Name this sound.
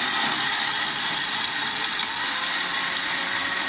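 blender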